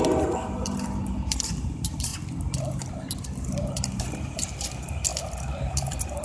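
A freight train's diesel locomotives running with a low, steady rumble as they approach. The horn cuts off just after the start, and many sharp clicks and crackles lie over the rumble.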